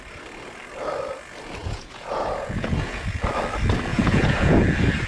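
Mountain bike riding down a dirt and rock trail: tyre and frame rattle over rough ground, with wind rumbling on the microphone that grows louder from about two and a half seconds in as speed picks up. Soft, regular puffs come about every second and a quarter in the first half.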